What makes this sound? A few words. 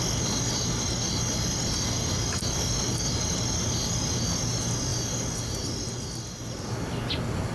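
cricket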